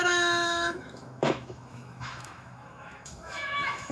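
A woman's voice holding one steady sung or hummed note for nearly a second, then a single sharp click about one and a half seconds in. A shorter, fainter vocal sound follows near the end.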